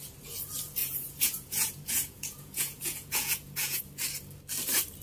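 Broom sweeping dried rose petals across a ceramic tile floor: quick, rhythmic brushing strokes, about three a second.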